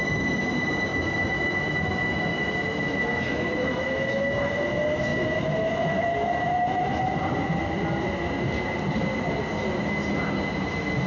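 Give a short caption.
London Overground Class 378 electric trains running through a station, with the rumble of wheels on rail under a steady high-pitched whine.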